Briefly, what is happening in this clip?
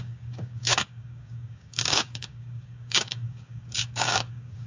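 Velcro on a black nylon pouch being ripped open and pressed shut again and again, in short rasps, together with the rustle of work gloves on the fabric.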